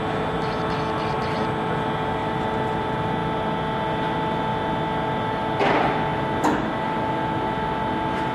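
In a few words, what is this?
machinery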